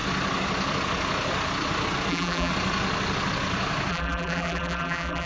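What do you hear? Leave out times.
Idling diesel engines of fire engines, a steady low running noise.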